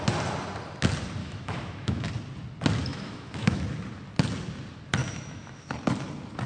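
Basketball being dribbled on a hardwood gym floor: about ten bounces, a little more than one a second, each echoing in the big hall.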